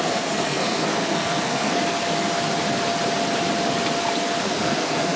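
Steady hiss of a homemade alcohol can stove burning under a covered pot of water that is just starting to boil, with a thin steady whine over it.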